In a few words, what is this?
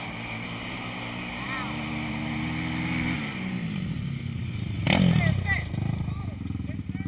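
ATV engine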